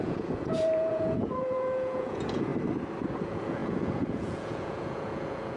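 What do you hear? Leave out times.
Subway train standing at the platform, running with a steady low rumble.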